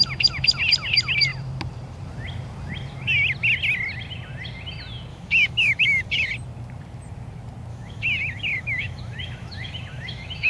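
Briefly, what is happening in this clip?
Wild songbirds singing.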